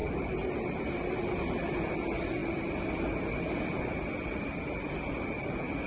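Steady rumble of a metro station platform, with a low hum that sinks slightly in pitch and a steady high-pitched whine over it.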